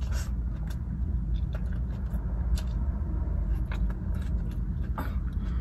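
Steady low rumble inside a car cabin, with faint scattered clicks and rustles as food is eaten.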